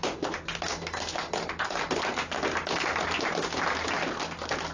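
A small seated audience applauding: scattered claps that build within about a second into steady applause.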